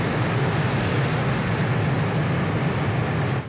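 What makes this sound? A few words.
waterfall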